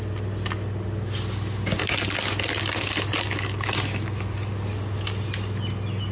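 Crackling and crinkling for about two seconds, starting about one and a half seconds in, as shredded cheddar cheese is handled and scattered onto a paper-lined baking tray. A steady low hum runs underneath.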